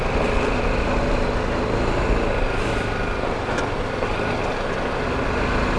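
BMW G310GS motorcycle's single-cylinder engine running steadily as the bike rides along at an even pace, with wind and road rush over the rider-mounted microphone.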